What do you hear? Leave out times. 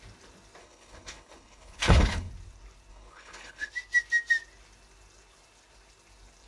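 Household sounds from an adjoining room.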